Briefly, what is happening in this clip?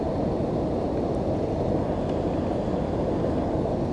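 Steady low rushing noise of wind and water on an action camera's microphone as the kayak moves along trolling, with a few faint ticks.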